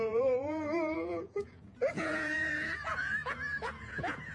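A person laughing: a long wavering laugh first, then breathy giggles broken by short rising squeaks.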